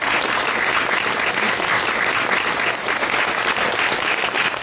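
A seated audience applauding, many hands clapping at once at a steady level.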